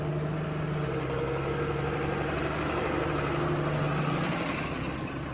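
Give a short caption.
Case MX135 tractor's diesel engine running as the tractor drives along.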